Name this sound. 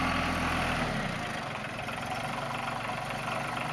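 tractor engine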